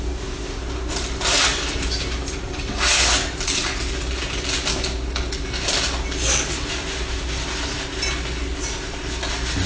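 Paintbrush rubbing over an owl piggy bank, soft scratchy strokes with a few louder swishes, the loudest about three seconds in. A steady low hum lies under it.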